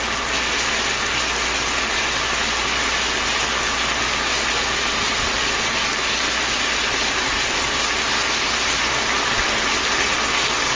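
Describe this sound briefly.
Boneless chicken breasts frying in a pan in their juices and oil, sizzling steadily with an even, rain-like crackle.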